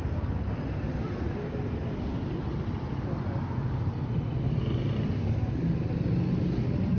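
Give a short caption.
Street traffic: cars and motor scooters running along the road.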